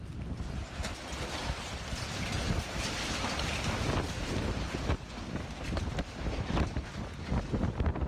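Strong wind buffeting the microphone, swelling into a louder rushing gust in the middle, with scattered knocks and rattles from a large marquee's fabric and metal frame being torn apart.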